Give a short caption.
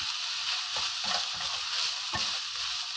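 Fried rice with diced ham and carrot sizzling in a nonstick frying pan while a wooden spatula stirs and tosses it, with frequent short scraping knocks of the spatula against the pan.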